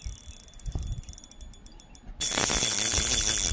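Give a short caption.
Shimano Sedona spinning reel's drag buzzing as a big catfish pulls line off the spool, in two long runs.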